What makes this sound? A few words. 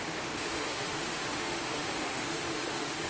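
forge blower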